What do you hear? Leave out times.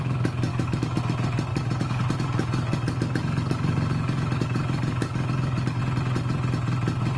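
Yamaha RX-King two-stroke single idling steadily through an Altech C20 aftermarket exhaust while its carburettor is set for everyday riding, a mixture neither too lean nor too rich.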